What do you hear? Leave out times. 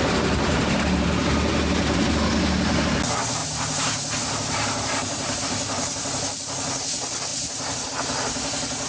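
Gravity-feed air spray gun hissing steadily as it sprays paint, with a few brief breaks where the trigger is let off.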